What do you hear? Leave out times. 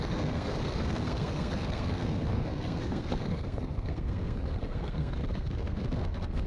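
Speedboat under way: a loud, steady rumble of wind buffeting the microphone, mixed with boat and water noise.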